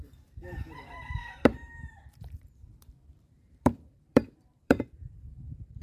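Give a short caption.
Heavy cleaver chopping through a common carp's flesh and bone onto a wooden block: about six sharp, separate chops.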